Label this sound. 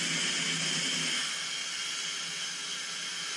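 breathing mask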